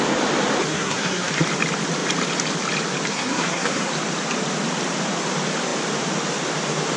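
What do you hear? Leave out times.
Steady rush of water from a rocky stream running over small cascades.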